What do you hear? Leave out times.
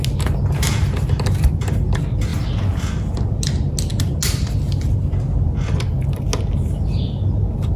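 Hand socket ratchet clicking in runs as it tightens a bolt.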